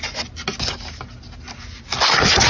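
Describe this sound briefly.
Paper sheets of a six-by-six patterned paper pad rustling as a page is turned.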